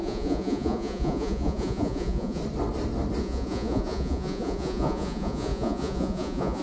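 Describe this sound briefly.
Hand saw cutting an opening in the ceiling board for an exhaust fan.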